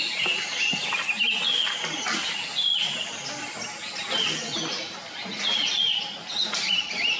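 Birds chirping in short, repeated calls, with a few faint clicks mixed in.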